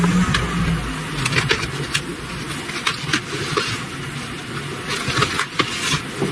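Laptop parts and tools being handled during disassembly. A short low buzz in the first second is followed by about six sharp clicks and taps, scattered unevenly over the next few seconds.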